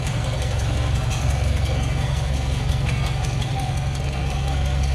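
An engine idling steadily, a continuous low drone with a faint steady higher tone above it.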